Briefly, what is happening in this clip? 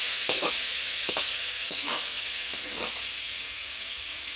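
Cooked eggplant chutney tipped into hot tempering oil in a metal kadai.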